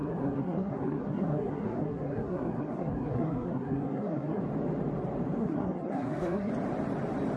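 Steady roar of an airliner cabin in flight: engine and airflow noise filling the cabin, even and unbroken, a little brighter from about five and a half seconds in.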